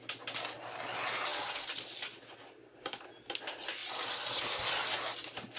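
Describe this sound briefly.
Hand-held roller hemming tool (the Perfect Bender) rolling along the edge of a sheet-metal roofing panel to fold a 3/4 inch hem, its wheels rubbing and grinding on the metal with small clicks.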